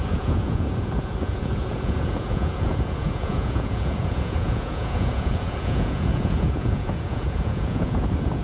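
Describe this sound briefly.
ET2 electric multiple unit running along the track: a steady, loud rumble of wheels on the rails, with a few sharper knocks.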